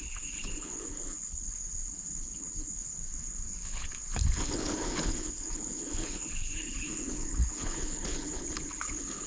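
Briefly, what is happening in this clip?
Steady, high-pitched drone of insects.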